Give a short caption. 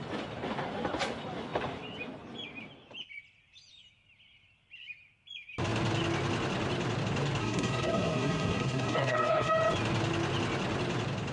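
Steam railway sounds: an even clicking of wheels over rail joints.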